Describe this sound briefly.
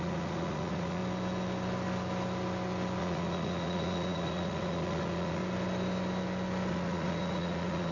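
Helicopter heard from inside the cabin in steady cruise flight: a constant engine and rotor drone with a strong low hum and a few fixed higher whining tones, never changing pitch.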